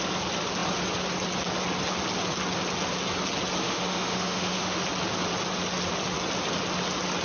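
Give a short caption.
Steady rain sound with a constant low tone, a little below 200 Hz, held beneath it: a binaural frequency tone layered over rain.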